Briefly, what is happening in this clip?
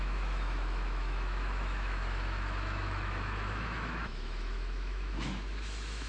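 Dump truck running under way, a loud continuous mechanical noise.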